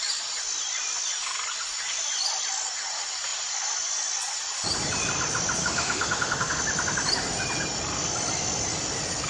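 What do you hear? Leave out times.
Steady high insect chirring with scattered bird calls, some short and rattling.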